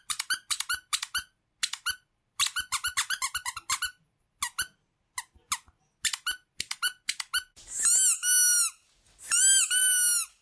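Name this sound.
squeaky toy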